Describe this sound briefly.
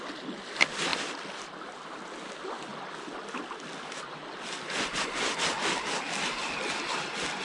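Small river current flowing steadily, with scattered short clicks and rustles from close handling.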